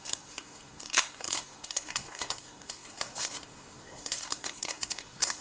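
Screen protector's plastic packaging crinkling and clicking as it is handled, in clusters of short sharp crackles, loudest about half a second in.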